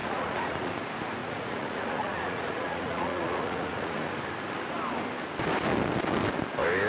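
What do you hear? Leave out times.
CB radio receiving on a weak signal.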